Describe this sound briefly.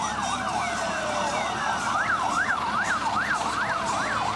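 Several vehicle sirens sounding together.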